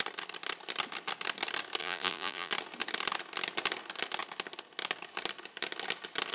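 Ground fountain firework spraying sparks with a dense, rapid crackle.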